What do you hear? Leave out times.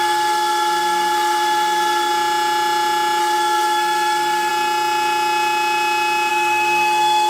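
Hydraulic power unit running a retract cycle: a steady, high-pitched pump whine.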